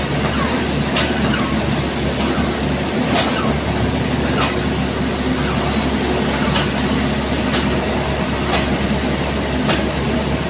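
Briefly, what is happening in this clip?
Heavy diesel engines running steadily as a tipper truck with its hydraulic dump body raised unloads.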